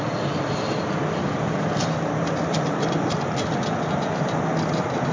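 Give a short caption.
Steady rooftop background noise with a low hum, over which come irregular light metallic clicks and jingles from a fall-arrest traveller sliding along a steel lifeline cable and the worker's harness hardware moving as he walks.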